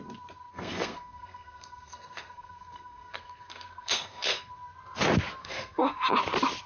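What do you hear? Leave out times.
Handling noise close to the microphone.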